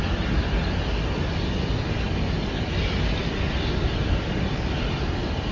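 Steady low outdoor rumble with a faint hiss over it. Louder, irregular low buffeting starts right at the end.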